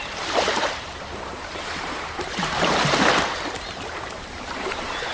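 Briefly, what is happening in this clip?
Sea water sloshing and lapping at a wooden jetty.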